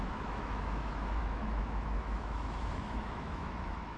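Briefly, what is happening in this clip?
Steady city road-traffic noise.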